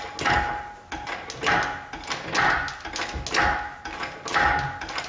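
Engine crane being pumped by hand to raise a car engine on its chains: a metallic clank and rattle with each stroke, about once a second.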